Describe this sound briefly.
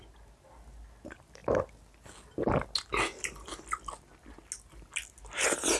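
Close-miked mouth sounds of a person eating panta bhat (fermented rice soaked in water) with fried sides and raw onion by hand: steady wet chewing with frequent crunches.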